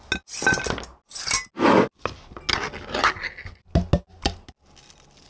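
Food tipped and dropped into a glass baking dish, cooked spaghetti slid in from a metal strainer among it. There is a run of short rustling pours and soft landings, then a few sharp clinks against the glass about three and a half seconds in.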